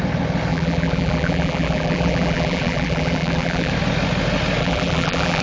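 Ford Maverick 4x4's engine running steadily at low revs as the vehicle crawls through soft sand, with a couple of faint clicks near the end.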